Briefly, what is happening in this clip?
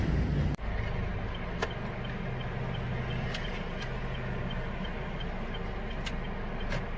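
Car driving, heard from inside the cabin: a steady low engine and road rumble.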